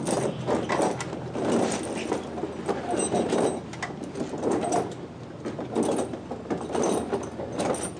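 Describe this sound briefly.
Cross-link tire chains clinking and jangling as they are handled and draped over a tractor's rear tire, in irregular clusters of metallic rattles.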